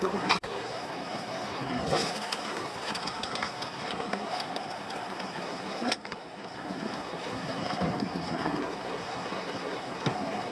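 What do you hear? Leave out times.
A small boat's outboard motor running steadily under wind and water noise.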